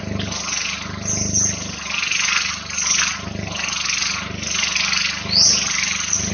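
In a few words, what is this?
animal calls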